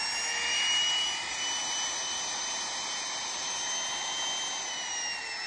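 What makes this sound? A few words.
trim router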